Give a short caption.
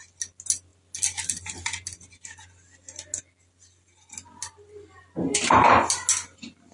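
Scraping and light clinking as wet ground spice paste is scraped out of a mixer-grinder jar onto a fish head in a steel bowl.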